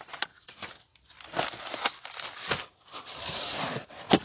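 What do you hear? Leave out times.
Plastic bubble-wrap packaging of a book mailer being torn open and crinkled by hand, in irregular rustling bursts with short pauses between them.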